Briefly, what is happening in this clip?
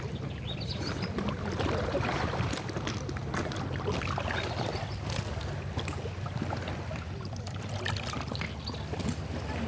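Small waves lapping and gurgling against the stones at the edge of a calm sea, with many small splashes and trickles.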